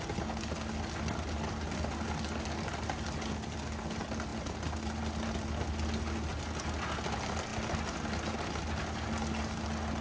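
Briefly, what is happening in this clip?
Fishing boat's engine running steadily, a low constant drone over a steady rushing hiss.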